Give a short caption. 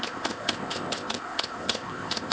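Pneumatic nail gun firing nails into pine boards in a quick, irregular series of sharp clicks over a steady hum.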